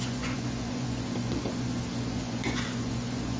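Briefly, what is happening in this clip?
Hard-alloy seal engraving knife cutting into a soapstone seal: sparse, short scratchy clicks and scrapes as the blade chips the stone.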